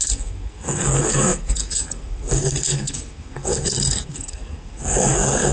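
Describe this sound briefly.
Pen drawing straight lines on notebook paper.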